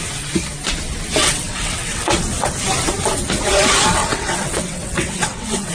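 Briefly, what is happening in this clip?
Long thin wooden rolling pin rolling and rubbing over flatbread dough on a wooden board, with light wooden knocks and clicks now and then.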